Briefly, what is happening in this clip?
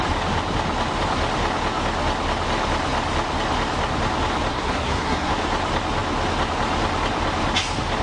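Diesel engines of several heavy trucks running close by, a loud steady drone, with a few short knocks scattered through it.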